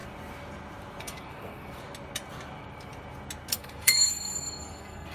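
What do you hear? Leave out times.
Metal tools working the adjustment screws on a bottle washing machine: scattered small metallic clicks.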